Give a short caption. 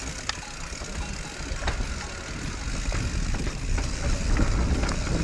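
Radon Swoop enduro mountain bike rolling down a dirt singletrack: a low rumble of tyres on the trail and wind on the microphone, with occasional sharp clicks and rattles from the bike.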